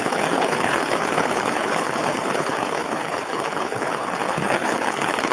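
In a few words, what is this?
water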